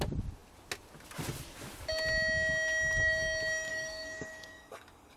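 A steady single-pitched tone in the cab of a 2008 Iveco Stralis truck starts about one and a half seconds in and holds for about three seconds before cutting off. Some knocks of the camera being handled come at the start.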